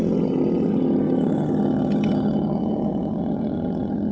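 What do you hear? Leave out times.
Vehicle engine pulling away: its pitch climbs steadily.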